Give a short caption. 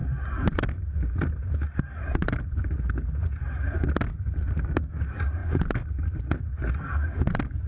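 A racing eight under way at race pace: water rushing past the bow under a low rumble, with regular sharp knocks from the oars and rigging as the crew rows.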